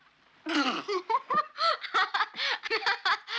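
A girl laughing hard: a long run of quick, high-pitched bursts of laughter starting about half a second in.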